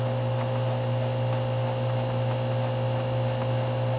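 Steady low electrical hum with a buzzy pitched tone, unchanging throughout, with a few faint light ticks.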